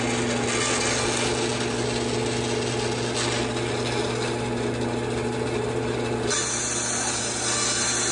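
Bandsaw running with its blade cutting into a square plywood blank fed on a circle-cutting jig: a steady motor hum under a continuous hiss of the blade in the wood, which turns brighter and hissier about six seconds in.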